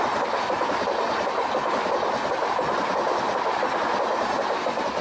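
Tejas Express passenger coaches running past close by at speed: a steady, loud rush of steel wheels on the rails with a fast, continuous clatter.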